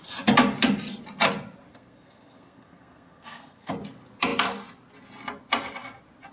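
Hand working at the metal burner assembly of an old gas furnace: irregular scrapes, rubs and light knocks of metal parts being handled.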